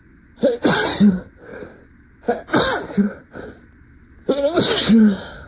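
A woman sneezes three times in a row, about two seconds apart, each sneeze a short 'ah' run-up breaking into the burst.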